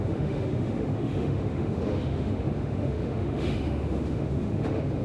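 A long metro escalator running: a steady low rumble with no change in pitch or level.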